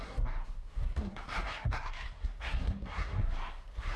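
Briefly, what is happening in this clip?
Old English Bulldog and French Bulldog panting in quick, breathy bursts as they play, with scattered thumps of movement on the floor.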